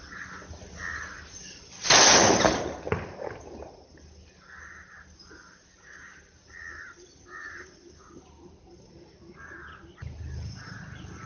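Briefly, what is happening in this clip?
Crows cawing over and over in short repeated calls.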